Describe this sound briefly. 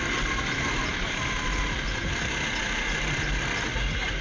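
Go-kart engines running steadily at speed, heard from on board a kart following other karts closely around the track.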